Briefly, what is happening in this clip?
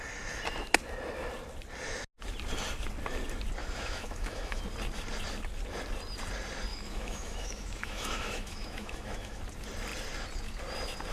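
Mountain bike rolling along a dirt forest trail: tyre noise on the ground, rattles and knocks from the bike, and wind on the microphone.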